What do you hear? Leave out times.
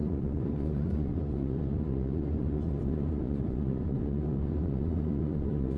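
Steady low rumble of an Airbus A320neo's cabin noise heard from inside the cabin, with a faint steady high tone over it and a few light clicks.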